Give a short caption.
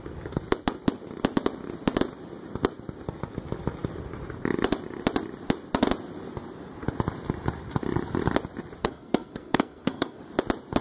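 Aerial firework shells bursting in rapid, overlapping bangs that come in dense clusters, over a continuous low rumble.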